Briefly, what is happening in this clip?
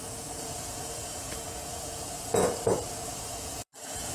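Steady low hum of the stove-top steamer setup.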